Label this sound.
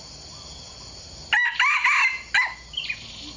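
junglefowl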